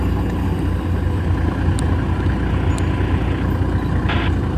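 Game-drive vehicle's engine running with a steady low rumble, heard from on board.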